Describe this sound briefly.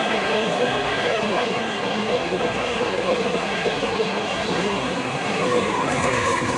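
Freight train of steel coal hopper cars rolling past, wheels clattering over the rail joints with steady squealing tones.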